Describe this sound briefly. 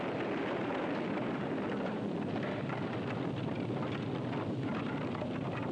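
Bamboo huts burning fiercely just after a staged dynamite explosion: a steady rushing noise with crackling.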